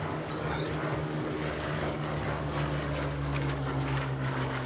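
Hawker Hurricane's Merlin V12 engine and propeller running steadily as the fighter flies past, the engine note sliding slowly lower in pitch.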